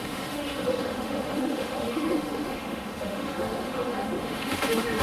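Steady rush of running water, with faint indistinct voices in the background.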